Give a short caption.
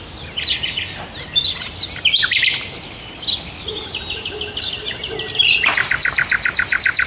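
Common nightingale singing.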